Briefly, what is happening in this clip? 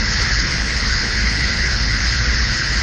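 Snowmobile running at a steady cruising speed along a trail, engine and wind noise blended into an even, unbroken rush with a heavy low rumble.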